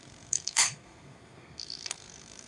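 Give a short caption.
Handling noise from a small plastic timer motor being turned over in the fingers.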